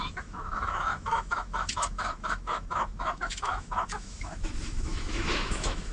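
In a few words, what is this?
chicken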